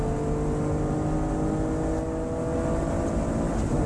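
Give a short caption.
The 1967 Porsche 911S 2.0's air-cooled flat-six running hard at racing revs, heard from inside the car.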